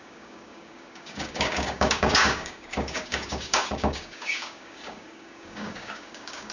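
A metal lever door handle and door rattling and clattering hard in two bursts of rapid knocks, then the door coming open.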